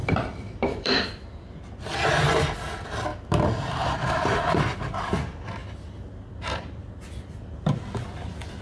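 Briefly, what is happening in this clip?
Old wooden toolbox panels handled and shifted on a wooden workbench: scattered knocks and clatters of wood on wood.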